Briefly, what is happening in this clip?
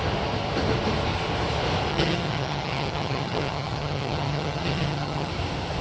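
Keio 7000 series electric train pulling away and gathering speed, heard inside the car.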